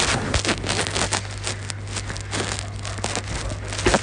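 Immersion hand blender puréeing chunky courgette soup in a steel pot: a low steady hum with irregular churning noise, and a knock just after the start.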